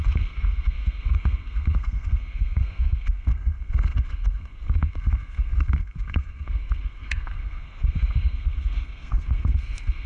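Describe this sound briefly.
Mountain bike rattling and knocking as it rolls fast down a rough dirt-and-gravel trail, a dense, continuous clatter over a heavy rumble of wind buffeting the handlebar-mounted microphone.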